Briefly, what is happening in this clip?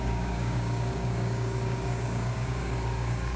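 Commercial refrigeration rack's Bitzer semi-hermetic compressors running: a loud, steady mechanical hum with a deep low drone that does not change. A freshly replaced compressor is among them, running on its own and pulling suction pressure down.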